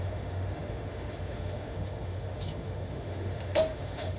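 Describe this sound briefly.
Handheld shower head spraying a steady stream of water, splashing and dripping onto a baby monkey and a plastic stool in a small tiled bathroom.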